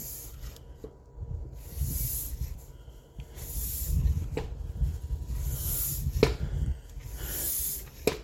Sound effects > Objects / House appliances
MACHPump-Samsung Galaxy Smartphone, MCU Bicycle, Single Pumps Nicholas Judy TDC
Individual bicycle pump pumps.
bicycle, bicycle-pump, foley, Phone-recording, pump